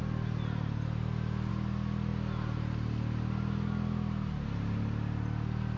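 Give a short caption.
Kawasaki Mule Pro-MX side-by-side engine running steadily under load as the machine pushes through deep muddy water in four-wheel low with the throttle held open.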